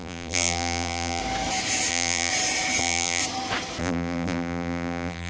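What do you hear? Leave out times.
Hands-on assembly noise from work on a homemade electric car's frame and wiring: clicks, knocks and handling of metal tubing and parts, heard in short edited pieces.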